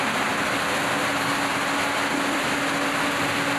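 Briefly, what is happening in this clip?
Steady mechanical hum over a constant hiss, one low tone held throughout without change.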